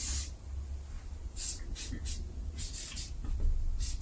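Felt-tip marker scratching and squeaking across flip-chart paper: one longer stroke as a line is drawn, then a string of short strokes as a word is written, about one and a half seconds in and onward.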